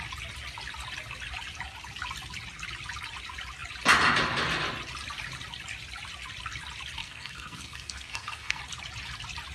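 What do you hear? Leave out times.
Rain dripping and trickling steadily.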